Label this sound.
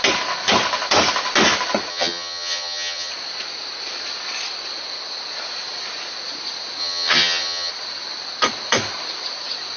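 hammering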